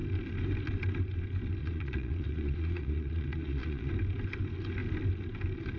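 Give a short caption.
Road bike's tyres rumbling over stone paving, picked up by a camera mounted on the handlebars along with wind on the microphone: a loud, steady rumble.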